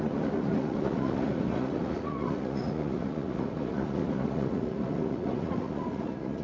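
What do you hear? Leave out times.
Running sound inside a Tobu 20000 series electric train car with armature chopper control: a steady, loud rumble of wheels on rail with the beating of a wheel flat that comes and goes as the car's load shifts from side to side on a canted curve.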